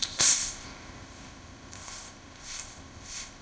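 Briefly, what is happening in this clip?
Playing cards being dealt one at a time onto a countertop: short papery swishes as cards slide out and across the surface, with a few sharp clicks as they are set down, irregularly spaced.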